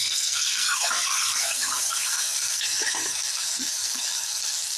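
Ginger-garlic paste sizzling in hot oil with sliced onions in an aluminium pressure cooker, a steady frying hiss that jumps up as the paste is stirred in. A spatula stirs and scrapes against the pot a few times.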